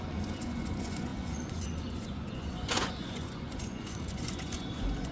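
Fingers picking at a small plastic wrapper around a toy gift, with faint crinkles and one short, louder crackle a little past the middle, over a steady low background rumble.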